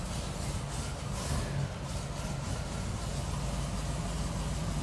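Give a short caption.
The 6.0-litre gas V8 of a 1984 Chevrolet Blue Bird school bus running, its pitch stepping up and down as it revs.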